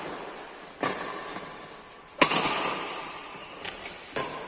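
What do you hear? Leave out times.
Badminton rackets striking the shuttlecock in a rally.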